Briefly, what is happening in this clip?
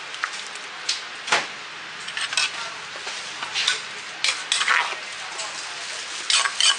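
Irregular clinks and clatter of utensils against dishes over a steady hiss.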